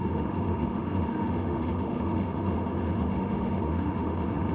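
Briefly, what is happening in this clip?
Small combustion engine of a radio-controlled model boat running steadily at an even pitch, heard close up from on board.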